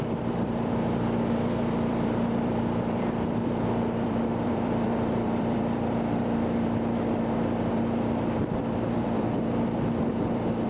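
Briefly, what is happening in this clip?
Jet boat's engine running steadily at speed under way: a loud, constant engine note that holds the same pitch throughout.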